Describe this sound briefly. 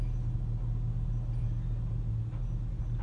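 2007 Chevrolet Tahoe's V8 idling in neutral, a steady low rumble heard from inside the cabin.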